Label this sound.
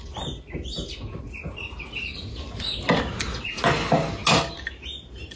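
bird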